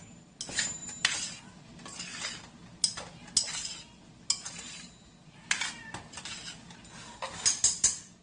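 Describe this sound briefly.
Metal spoon stirring pasta in a large stainless steel pot, scraping and knocking against the sides and rim at irregular intervals, some knocks ringing briefly.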